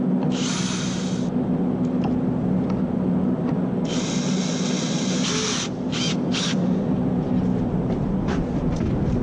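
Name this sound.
drill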